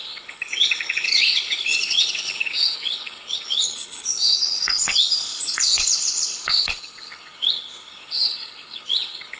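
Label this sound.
birds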